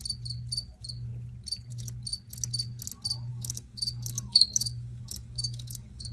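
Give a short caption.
Several crickets chirping.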